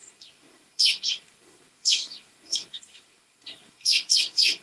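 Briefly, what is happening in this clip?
Small songbirds calling.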